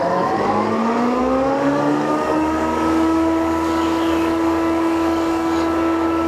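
Old industrial thickness planer switched on: its motor and cutterhead spin up with a rising hum over about three seconds, then run steadily at speed.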